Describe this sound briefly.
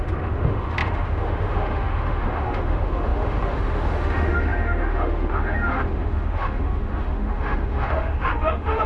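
Steady low rumble of a helicopter overhead.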